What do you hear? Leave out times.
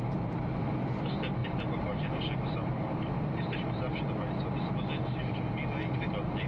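Steady, deep cabin noise of a Boeing 737-500 in its climb, heard from inside the cabin: the CFM56 turbofan engines and the airflow over the fuselage.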